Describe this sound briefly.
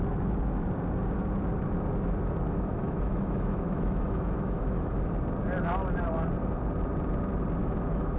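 Steady drone of a vehicle's engine and tyre noise on a sealed road, heard from inside the cabin while driving.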